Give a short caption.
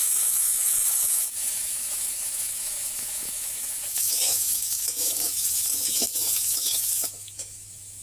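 Food frying in hot oil in a pan: a steady sizzling hiss that jumps between louder and softer stretches at several abrupt cuts, with a few light clicks.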